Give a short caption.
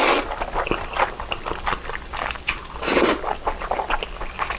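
Close-miked chewing of spicy soupy tteokbokki: soft, wet chewing and mouth sounds, with a few short louder noisy sounds spread through.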